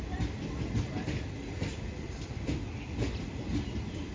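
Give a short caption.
Indian Railways passenger express coaches rolling past on the track: a steady low rumble of wheels on rails with irregular sharp clicks and knocks as the wheels pass over the track.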